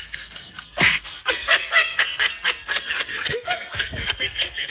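High-pitched snickering laughter in rapid repeated bursts, about four or five a second, with one sharp loud hit about a second in.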